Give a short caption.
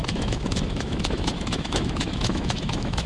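Hoofbeats of a trotter horse trotting in harness on a dirt track, a quick, even beat of hooves over a steady low rumble.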